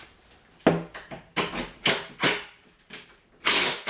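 Impact driver driving a 2-inch self-drilling cabinet screw through the wooden face frames in several short bursts, the longest and loudest near the end.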